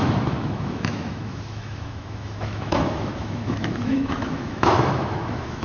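Aikido breakfalls on the mat: four sharp slaps and thuds as thrown partners hit it, the loudest right at the start and others about a second, three seconds and five seconds in, each echoing in a large hall.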